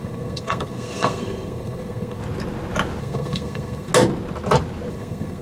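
Scattered sharp clicks from the control panel of an RV absorption refrigerator as its buttons are pressed: about seven clicks at uneven intervals, the loudest about three-quarters of the way through.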